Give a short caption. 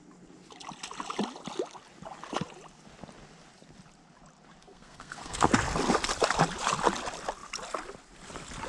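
Water splashing in repeated bursts as a hooked rainbow trout thrashes at the surface and is scooped into a landing net.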